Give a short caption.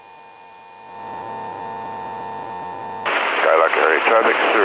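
Aircraft headset intercom audio: a steady electrical hum with the cabin noise held back.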